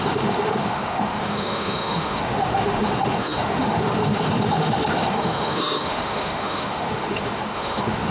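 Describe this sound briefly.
Scuba regulator breathing underwater.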